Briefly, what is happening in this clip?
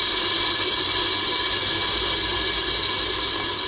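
Burger patty sizzling in a hot frying pan.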